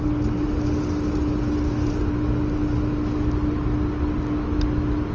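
Steady low motor hum carrying one unbroken held tone, with no break or change in pitch.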